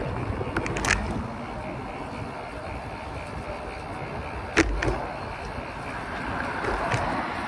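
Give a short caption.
Bicycle wheels rolling along a paved path.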